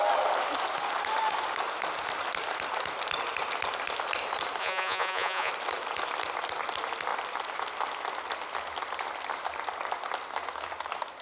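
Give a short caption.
An audience applauding.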